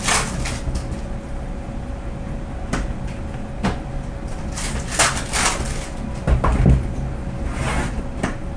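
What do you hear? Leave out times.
Trading card packs and a cardboard hobby box being handled and torn open, with wrappers crinkling and cards flicked and shuffled in hand: an irregular run of rustles, crinkles and small taps that comes in bunches.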